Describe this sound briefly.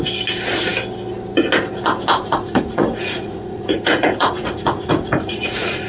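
Kitchen knife cutting through stacked sheets of baklava dough in a stainless steel tray: faint, irregular clicks and taps of the blade against the metal.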